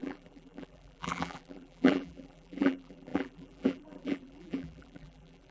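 A lump of chalk bitten into with one longer crunch a little over a second in, then chewed with about seven short, crisp crunches, roughly two a second.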